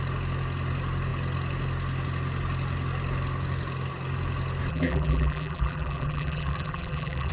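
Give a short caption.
Engine of a tracked log splitter running steadily.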